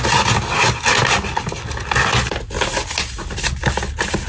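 Yellow padded mailer envelope crinkling and rustling as items are pushed inside it, in irregular crinkles and rustles with small clicks, busiest in the first half.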